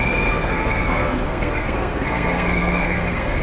Sinsing, Kaohsiung - Kaohsiung MRT
to Kaohsiung Main Station
高雄市 (Kaohsiung City), 中華民國